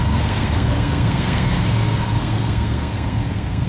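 Street traffic noise: a steady low vehicle rumble with a hiss of passing traffic.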